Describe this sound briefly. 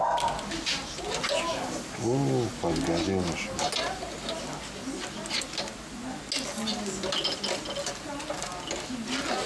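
Metal shashlik skewers clicking and clinking against each other and the mangal as they are turned by hand over a wood fire.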